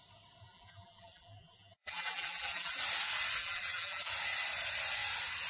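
Makita cordless hedge trimmer running and shearing through a small-leaved shrub. It is a loud, steady hissing noise that starts abruptly about one and a half seconds in, after only a low background.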